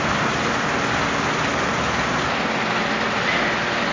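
Steady, even background noise with a faint hum, with no distinct events.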